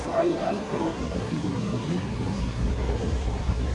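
Steady low rumble of a small boat's motor under way, with faint voices talking in the background.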